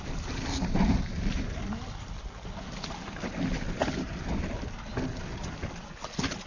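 Wind and handling rumble on an action camera's microphone, with muddy water sloshing and scattered sharp clicks and knocks; faint voices now and then.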